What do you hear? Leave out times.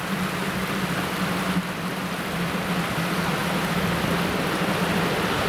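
DR class 50.35 2-10-0 steam locomotive 50 3648 working hard up a steep grade as it approaches, its exhaust and running noise growing gradually louder. Underneath is a steady rush of water from the river beside the line.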